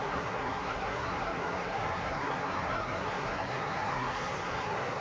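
Steady road and engine noise inside a vehicle travelling at highway speed, with a faint steady whine running through it.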